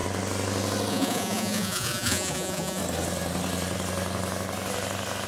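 Heavy truck's diesel engine driving past. The engine note drops in pitch as the truck passes, about two seconds in, then runs on lower and a little quieter as it pulls away.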